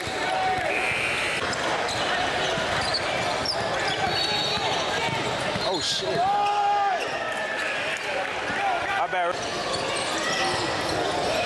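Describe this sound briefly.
Basketball game sounds in a large gym: a ball being dribbled on the hardwood floor and sneakers squeaking in short bursts, under continuous chatter and calls from players and spectators.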